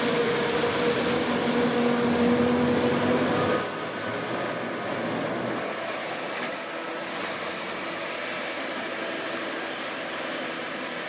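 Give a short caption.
Claas Jaguar 960 self-propelled forage harvester running under load while chopping standing corn and blowing silage out of its spout.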